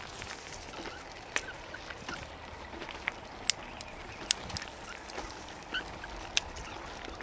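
Bike rolling along a rough dirt track, with sharp clicks and knocks as the bike jolts over bumps, over a low rumble of tyres and wind. A steady high whine runs until about six seconds in, then stops.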